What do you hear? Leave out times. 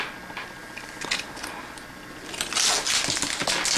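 Carded strands of fashion beads being handled and put down: a couple of light clicks.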